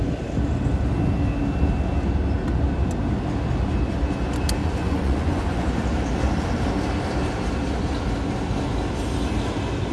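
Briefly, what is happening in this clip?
Freight train of enclosed autorack cars rolling steadily past: a continuous rumble of wheels on rail with a steady low hum.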